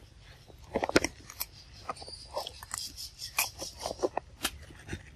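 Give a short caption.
Pig-tailed macaque biting and chewing a raw cucumber: irregular crunching bites.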